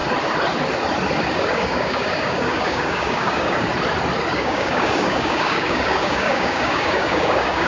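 Steady rush of running water in a flow-through hatchery's Weiss jar incubators, where water circulates up through the jars to keep the carp eggs moving.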